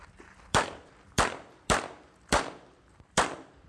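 Six pistol shots fired in quick succession, about half a second to a second apart, each a sharp crack with a short ringing tail.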